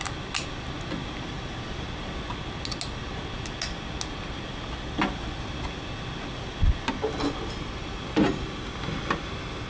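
Irregular sharp clicks and cracks as a freshly printed part and its raft are flexed and pried off a 3D printer's perforated build board, with one dull thump about halfway through. A steady hiss runs underneath.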